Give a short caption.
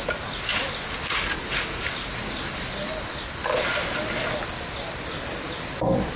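Insects calling with a steady, high continuous drone.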